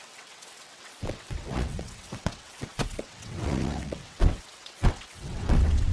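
Rain falling, with sharp thunder cracks in the second half and heavy rolling rumble toward the end.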